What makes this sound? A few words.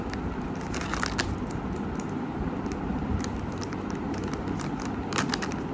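plastic wrapper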